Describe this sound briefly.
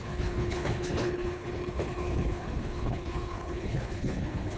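A moving passenger train heard from its open doorway: a steady rumble of wheels on rails with irregular sharp clicks.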